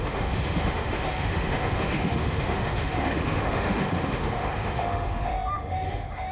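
Train passing through a railway level crossing: loud, steady noise of the train running over the rails.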